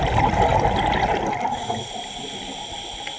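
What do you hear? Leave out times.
Scuba diver breathing through a regulator underwater.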